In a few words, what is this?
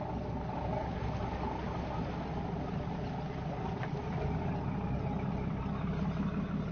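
boat engine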